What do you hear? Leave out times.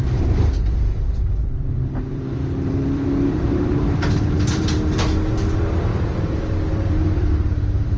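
A Dacia Logan race car's four-cylinder engine heard from inside the cabin, its pitch rising and falling as it accelerates, shifts and lifts off for corners, over loud road and tyre noise on a wet track.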